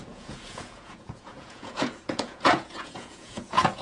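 Cardboard box being turned over and opened by hand: the top flap pulled open with irregular rubbing and scraping of cardboard, loudest about two seconds in and again near the end.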